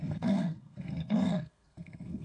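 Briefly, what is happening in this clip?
A cheetah calling in three bouts, each a run of rough pulses ending in a longer drawn-out call.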